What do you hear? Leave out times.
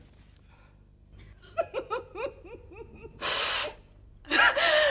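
A person sobbing theatrically: loud gasping sobs.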